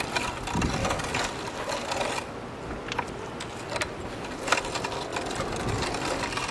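Hand-cranked metal meat grinder being turned as it grinds chopped iguana meat, the auger and crank giving a rasping grind with irregular clicking.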